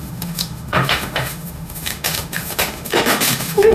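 Tarot cards being handled and pulled from the deck on a table: a run of sharp, irregular clicks and taps.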